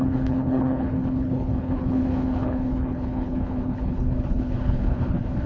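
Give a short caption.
A steady engine drone that holds nearly throughout.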